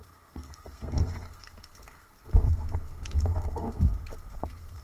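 Muffled low rumbling of water moving around an underwater camera, with a few faint knocks. It is quiet at first and grows louder about two and a half seconds in.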